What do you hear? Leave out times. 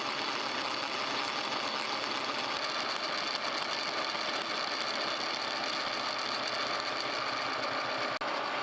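Vintage Kunming milling machine running, its face-milling cutter cutting across a metal block as the table is wound through by hand: a steady mechanical din with a held high whine.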